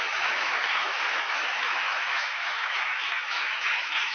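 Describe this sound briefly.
Audience applauding, breaking out all at once and holding steady.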